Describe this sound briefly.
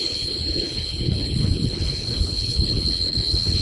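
Insects trilling steadily at night, one unbroken high-pitched note, over a low rumble of handling noise from the handheld camera.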